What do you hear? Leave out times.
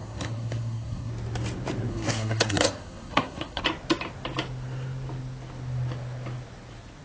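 Scattered clicks, taps and knocks of hands working a manual screen-printing press, pressing on and shifting a mesh screen to align it over a printed shirt.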